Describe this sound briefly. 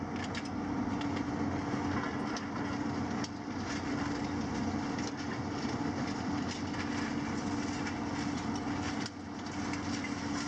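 Demolition excavators working: a JCB with a demolition grab tearing into a concrete building and a Hitachi 250 grabbing rubble. Their diesel engines and hydraulics run with a steady hum under constant crunching, cracking and clattering of broken concrete and debris.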